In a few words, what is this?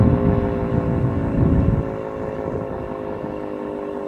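siren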